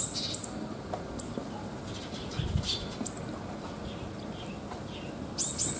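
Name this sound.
tit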